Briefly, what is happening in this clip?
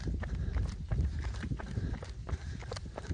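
Running footsteps on an asphalt road, a quick, steady rhythm of footfalls, over a low rumble of wind and handling noise on the camera's microphone.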